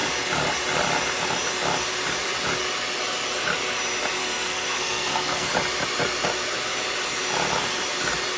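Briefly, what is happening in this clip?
Electric hand mixer running steadily, its beaters whipping instant coffee, sugar and hot water in a bowl for whipped coffee; the mixture is still thin and not yet whipped thick.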